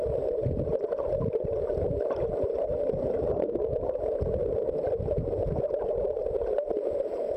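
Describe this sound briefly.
Muffled underwater ambience picked up by a camera underwater: a steady rushing noise.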